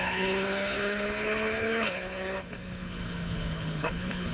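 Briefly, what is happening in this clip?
Yamaha MT-09's inline three-cylinder engine under way. Its pitch climbs as it accelerates and falls back as it slows, with several quick drops as it shifts gear, over a steady rush of wind.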